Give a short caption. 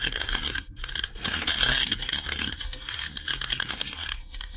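Car driving over a rough, patchy road, heard from inside the cabin: a steady low road and engine rumble under a dense, fast rattle from loose parts shaking over the bumps.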